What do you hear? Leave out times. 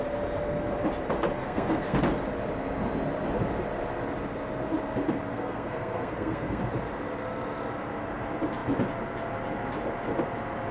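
Odakyu 9000 series electric train running, heard from inside the carriage.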